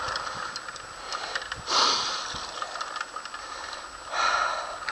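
A person breathing out hard twice, about two and a half seconds apart, over a faint steady hiss and a few light ticks.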